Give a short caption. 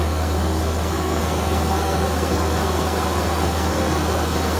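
Mazak VCN 700D vertical machining center running.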